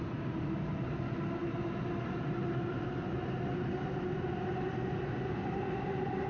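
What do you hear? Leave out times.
A New York City subway train running through a tunnel, heard from on board: a steady, loud rumble of the wheels on the rails.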